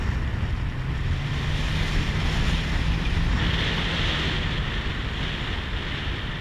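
A car driving along a dirt and gravel road, heard from inside the cabin: a steady low engine hum under a rushing rumble of tyres on the gravel.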